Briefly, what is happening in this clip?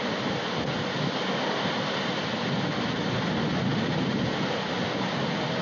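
Kegon Falls, a tall plunge waterfall, giving a steady, even rush of falling water. A few brief faint knocks stand out.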